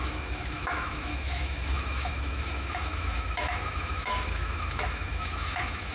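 Wooden spatula stirring grated coconut as it roasts in a nonstick frying pan: a faint scraping with several light, scattered taps of the spatula against the pan.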